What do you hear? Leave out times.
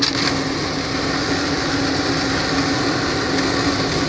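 Maxxfan Deluxe roof vent fan running with a steady motor hum and rush of air, showing that it works after installation.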